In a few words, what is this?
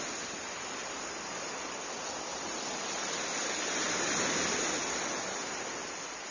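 sea waves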